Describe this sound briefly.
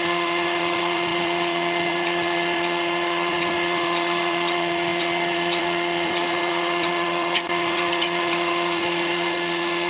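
An old combination jointer-planer running with a steady whine.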